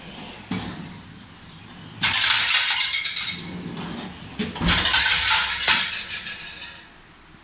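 Pull-out stainless steel wire plate basket on drawer runners sliding out, its wires and the glass plates rattling, then rattling again as it is pushed shut with a knock about five seconds in.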